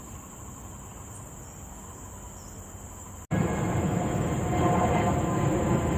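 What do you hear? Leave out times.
Steady, high-pitched drone of a forest insect chorus.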